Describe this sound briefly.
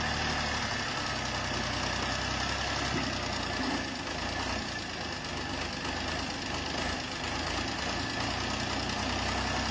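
Champ MS4340 4x4 farm tractor's diesel engine running while the tractor drives and works. The engine pitch rises and falls a few times with the throttle.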